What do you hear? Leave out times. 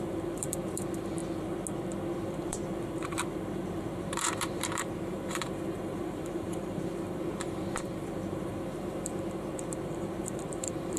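Small plastic building bricks clicking as they are handled and pressed together.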